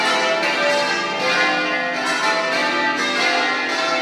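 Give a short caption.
Full peal of a seven-bell concert in C: the three largest bronze bells swung in the Treviso style in synchrony and the four smaller ones swinging freely, all electrically driven. Many strokes overlap without pause into one continuous ringing.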